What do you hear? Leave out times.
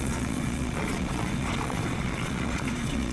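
Thin date-palm jaggery syrup simmering in a stainless steel saucepan while a silicone spatula stirs it: faint bubbling and sloshing with scattered small pops and clicks.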